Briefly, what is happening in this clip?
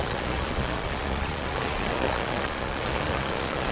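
Wind blowing across the microphone over the wash of choppy sea water, a steady rushing noise.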